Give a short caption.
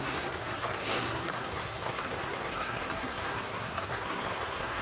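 Prawn curry simmering in a pan: a steady bubbling crackle.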